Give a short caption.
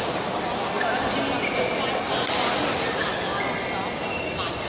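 Badminton rally in a large hall: rackets striking the shuttlecock with sharp cracks and shoes squeaking on the court floor, over a steady background of voices echoing in the hall.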